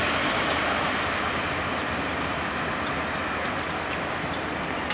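Two-car KiHa 40 and KiHa 47 diesel railcar train running away into the distance, its engine and rail noise slowly fading, with birds chirping over it. A single short click comes near the end.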